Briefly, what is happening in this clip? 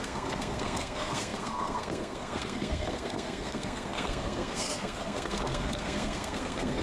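E-mountain bike rattling over a cobblestone climb, heard as a steady rumbling noise with wind on the microphone.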